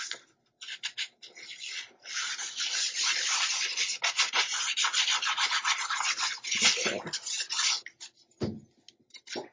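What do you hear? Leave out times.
Hands rubbing and smoothing paper against chipboard.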